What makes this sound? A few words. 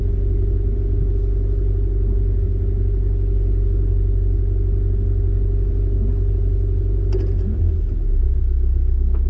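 boat engine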